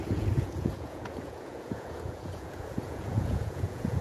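Wind buffeting the microphone: an uneven low rumble that swells and drops in gusts.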